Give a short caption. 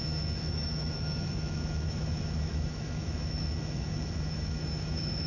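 Sikorsky S-64 Skycrane helicopter's turbine engines and rotor heard from inside the cockpit: a loud steady drone with a high turbine whine that sinks slightly in pitch.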